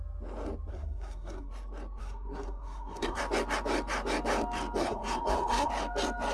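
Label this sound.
pencil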